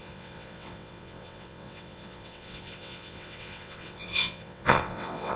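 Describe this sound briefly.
Beaten eggs frying with a faint, steady sizzle in a lightly oiled crepe pan, while a fork scrapes and knocks against the pan a few times.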